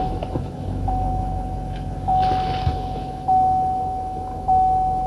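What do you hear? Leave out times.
The 6.6-litre L5P Duramax V8 diesel is started.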